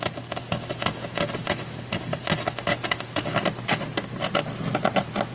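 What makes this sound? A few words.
clicks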